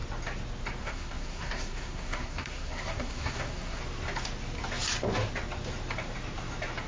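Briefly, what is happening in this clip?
Several antique pendulum shelf clocks ticking at once, their ticks falling out of step with one another, over a low steady hum.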